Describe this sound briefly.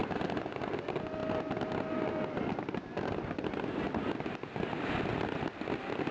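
Aerial fireworks in a dense barrage: a continuous rapid stream of bangs and crackling from many shells bursting at once, with no pauses.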